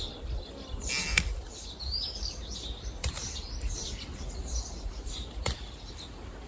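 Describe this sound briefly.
Garlic scapes snapping as they are broken off by hand.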